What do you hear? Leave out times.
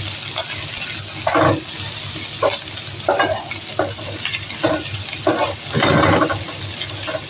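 Vegetables sizzling in a frying pan as a wooden spatula stirs them, with a steady hiss and frequent knocks and scrapes of the spatula on the pan, two of them louder.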